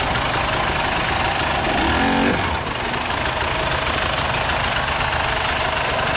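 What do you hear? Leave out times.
Two-stroke dirt bike engine running steadily at low revs while the bike picks its way over rocky ground.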